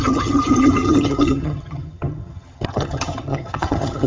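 Mineral water pouring from a plastic bottle into a glass carafe, stopping about one and a half seconds in. A few clicks and one sharp knock follow.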